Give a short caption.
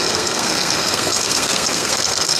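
Marinated chicken pieces deep-frying in hot oil in an iron wok, a loud steady sizzle.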